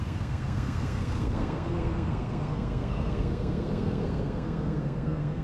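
Street traffic: motor scooters and cars running along the road in a steady low rumble.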